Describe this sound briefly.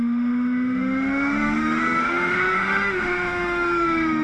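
Sport motorcycle engine heard from an onboard camera.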